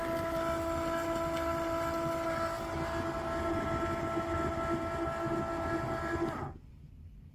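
Milwaukee M18 cordless transfer pump running steadily with a pitched hum, pumping condensate water out of a heat pump air handler's drain pan through a hose, the pan nearly empty. Its note turns uneven partway through, and it stops abruptly about six and a half seconds in.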